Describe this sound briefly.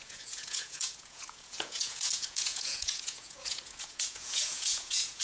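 Samoyed puppies at play: an uneven run of quick sharp clicks and scratches from paws and claws scrabbling on the floor and rug.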